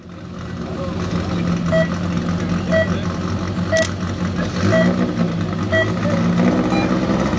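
Škoda Favorit race car engine running at the start line, its revs lifting a little near the end. Over it a start-timing beeper sounds five short beeps, about one a second.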